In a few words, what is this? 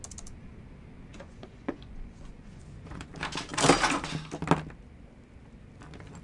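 cables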